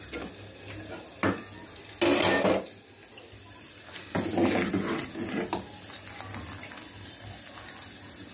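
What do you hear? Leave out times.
Hot oil sizzling with a tempering of dried red chillies, green chillies and garlic in a steel pan, with a few sharp metal clinks.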